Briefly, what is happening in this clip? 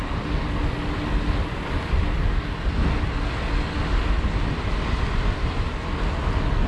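Steady road and wind noise from riding a bike along a road, with traffic.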